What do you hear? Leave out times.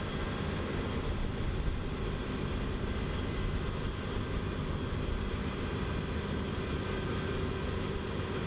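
Claas Lexion 8900 combine harvester working under load while harvesting: a loud, steady mechanical din from its Mercedes-Benz six-cylinder diesel and its threshing and straw-spreading machinery, with several steady whining tones on top.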